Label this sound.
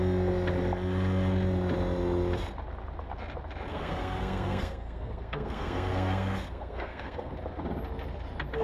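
truck engine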